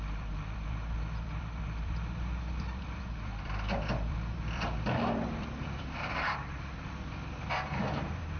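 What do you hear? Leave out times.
Heavy diesel engines of a Hyundai crawler excavator and a Hyundai wheel loader running steadily under load while the machines push a large stone block.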